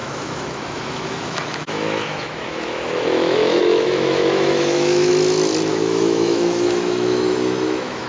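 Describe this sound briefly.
Jet engines of an Airbus airliner at takeoff power during its takeoff and climb, a steady rushing rumble.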